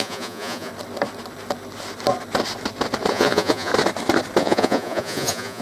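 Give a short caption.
Fabric rustling and light clicks as a stitched test strip of cloth is handled and pulled from under a sewing machine's presser foot.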